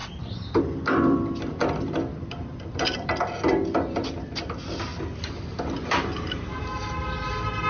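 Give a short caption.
Hand-tool work on metal parts: irregular scraping, rubbing and clicking.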